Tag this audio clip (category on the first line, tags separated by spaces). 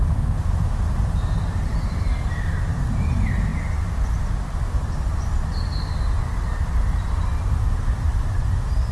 Soundscapes > Nature
alice-holt-forest meadow nature raspberry-pi soundscape